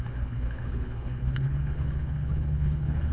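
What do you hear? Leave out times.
Mountain bike rolling fast down a dirt trail, heard through the rider's camera: a steady rumble of tyres and wind.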